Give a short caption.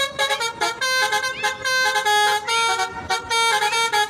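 Telolet multi-tone bus horn playing a loud, quick tune of many short notes that step up and down in pitch.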